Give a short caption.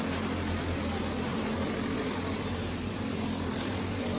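A pack of racing go-kart engines running at speed as the karts lap and pass close by, a steady overlapping drone.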